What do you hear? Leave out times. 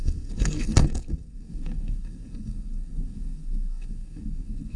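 Wind buffeting the microphone in uneven gusts, with choppy water slapping and splashing against a Laser dinghy's hull.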